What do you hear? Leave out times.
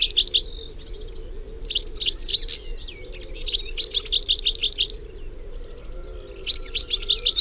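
European goldfinch singing.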